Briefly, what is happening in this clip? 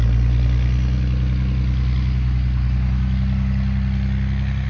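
Dodge Ram 2500 pickup's engine running steadily, warming up after a cold winter start.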